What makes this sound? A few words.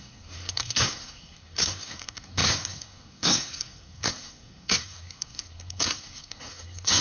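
machete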